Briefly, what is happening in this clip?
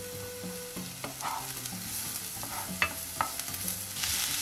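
Vegetables sizzling in oil in a frying pan as a wooden spoon stirs them.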